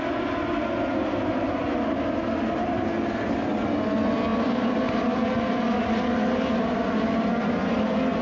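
Moto2 racing motorcycles' Triumph 765 cc three-cylinder engines running hard at high revs, several engine notes overlapping and slowly gliding in pitch, growing a little louder about four seconds in.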